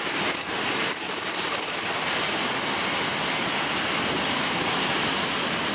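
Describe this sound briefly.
Freight train of open coal wagons rolling past close by, a steady loud rumble and clatter of steel wheels on the rails.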